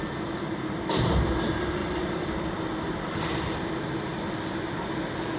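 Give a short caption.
Siemens VAL 208 rubber-tyred metro train running through a tunnel, heard from on board.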